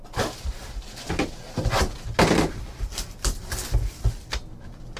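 Hands handling and opening a sealed box of trading cards and its packs: scattered knocks and clicks of cardboard and packaging against the table, with a louder rustle about two and a half seconds in.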